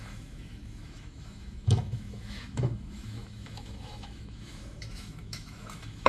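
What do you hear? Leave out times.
A plastic roll tray and the wire racks of a food dehydrator being handled and set in place. There are a few separate sharp knocks and clatters.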